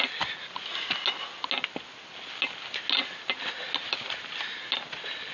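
A hiker climbing a steep, rocky trail: scattered light clicks and knocks of footsteps and backpack gear, irregularly spaced, the strongest about three seconds in.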